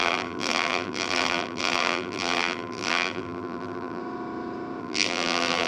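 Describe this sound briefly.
A wood lathe runs with a steady hum while a turning tool cuts the spinning natural-edged wood of a birdhouse top.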